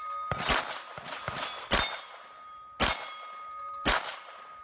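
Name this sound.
pistol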